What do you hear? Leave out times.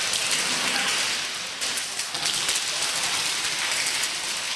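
Airsoft guns firing in rapid bursts, with BBs striking the plywood walls: a loud, dense, continuous crackle of many small hits.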